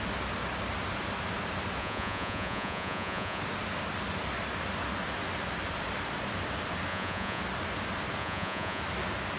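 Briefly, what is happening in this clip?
Nomizo Falls, a small waterfall spilling over rock ledges into a pool, giving a steady rushing sound.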